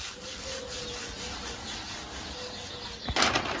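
Soft rustle of dried herb leaves being rubbed and crumbled between the hands. About three seconds in, a much louder crackling rustle as a large sheet of stiff paper is picked up and shaken.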